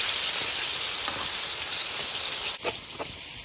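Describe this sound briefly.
Floured chicken legs deep-frying in hot oil.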